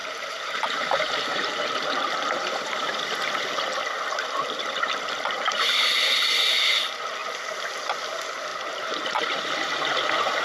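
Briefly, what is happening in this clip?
Underwater sound of scuba breathing.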